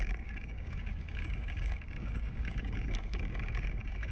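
Wheels of a two-dog scooter rolling over a leafy woodland trail, with wind rumbling steadily on the microphone and many scattered clicks and rattles from the rig.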